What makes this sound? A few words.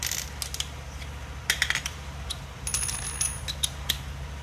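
hand tools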